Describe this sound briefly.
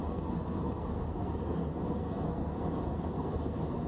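Steady cabin noise of an Airbus A320 in the climb: its CFM56 engines at climb thrust together with airflow over the fuselage, making a constant low drone.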